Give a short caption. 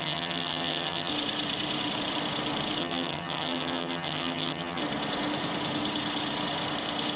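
Warco 280 metal lathe running steadily while turning a cast wheel rim.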